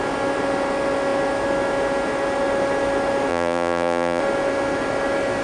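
Steady machine hum from an idling Mazak CNC lathe and its control, with one strong unchanging whine and fainter tones above it over an even hiss. The machine is powered up but not cutting.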